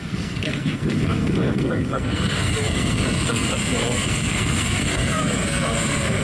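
Electric motor and propeller of a quarter-scale RC Piper J-3 Cub tow plane at full power for its takeoff roll on grass: a steady high whine comes in about two and a half seconds in and stops abruptly shortly before the end, over a low wind rumble on the microphone.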